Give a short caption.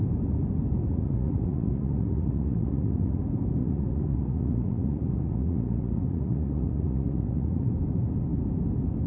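Cabin noise of an Airbus A321 taxiing: a steady low rumble from the jet engines at taxi power.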